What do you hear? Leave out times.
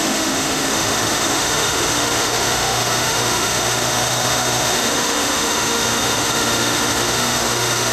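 Outboard motor of a small boat running steadily at cruising speed: a continuous engine drone with an even whine above it.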